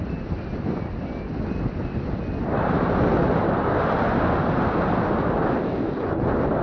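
Wind rushing over the microphone of a paraglider pilot's camera in flight, a steady roar that grows louder and brighter about three seconds in. A faint high beeping sounds under it in the first few seconds.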